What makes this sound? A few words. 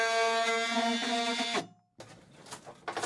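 oscillating multi-tool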